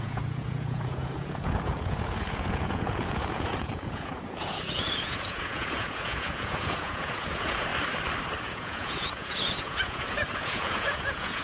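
Polaris RZR XP4 side-by-side running under way, with wind rushing over the microphone that largely covers the engine; the rushing gets brighter and hissier about four and a half seconds in.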